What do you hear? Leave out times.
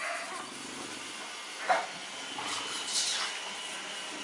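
Five-week-old American Bully puppies whimpering and yipping, a few short cries over a low steady hiss.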